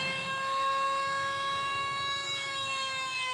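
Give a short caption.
Electric motor of a woodworking machine giving a high, steady whine.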